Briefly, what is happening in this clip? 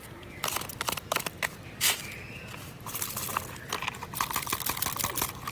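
Plastic toy scoop scraping and crunching through damp sand, with irregular clicks and rattles of small plastic toy trucks being dug out and handled.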